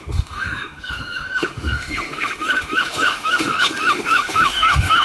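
Level crossing yodel alarm warbling in a fast, even rhythm, starting about half a second in and getting louder: the warning that a train is coming and the barriers are about to come down.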